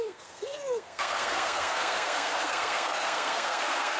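Two short hooting calls in the first second, then, starting suddenly about a second in, a steady loud rush of water.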